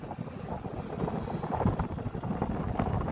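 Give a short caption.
Wind rushing and buffeting over the microphone of a moving motorbike, a rough noise that swells and dips, with the hum of the ride underneath.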